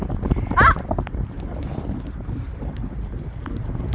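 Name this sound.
dirt bike engine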